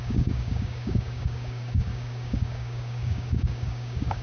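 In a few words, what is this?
hum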